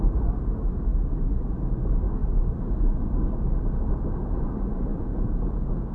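Intermodal freight train's stacked container cars rolling past close by, a steady low rumble heard from inside a stopped car.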